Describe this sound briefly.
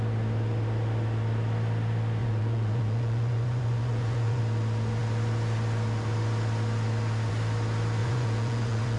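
Cessna 310Q twin-engine plane's propeller engines droning steadily in flight, heard inside the cockpit.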